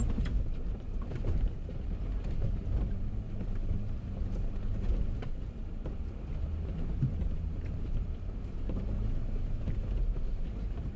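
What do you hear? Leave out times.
A four-wheel drive's engine labours at low speed up a steep rocky track, a loud, rough rumble with scattered knocks and clicks from the tyres and suspension working over the rocks.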